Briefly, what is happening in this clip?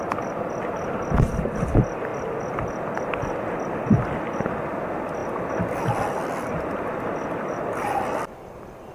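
Night insects chirping steadily, crickets among them, with a high chirp pulsing at an even rate. A few sharp clicks cut through.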